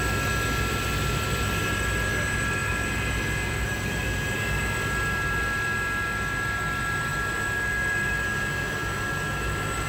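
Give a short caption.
Aérospatiale Gazelle turboshaft helicopter in steady cruise flight, heard from inside the cabin: a constant low rotor and engine rumble under several unchanging high whining tones.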